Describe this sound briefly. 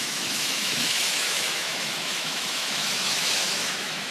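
Steady rushing of a flooded creek's fast, high water.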